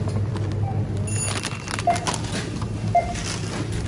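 Supermarket background: a steady low hum, with a few short beeps about a second apart in the second half and light clatter of goods.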